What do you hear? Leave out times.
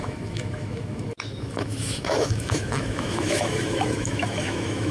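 Small splashes and drips of water in a plastic basin as a baby monkey paddles and moves about in it, scattered and irregular.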